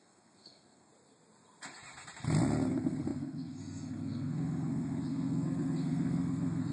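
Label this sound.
car exhaust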